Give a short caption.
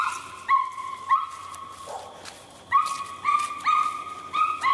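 A dog barking over and over in short, high-pitched yips, coming in quick runs of several barks with brief gaps between runs.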